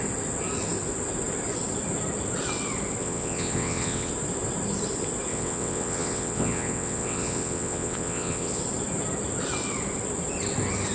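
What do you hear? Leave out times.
A steady, high-pitched insect chorus of crickets or cicadas.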